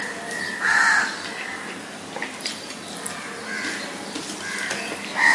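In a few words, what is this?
animal call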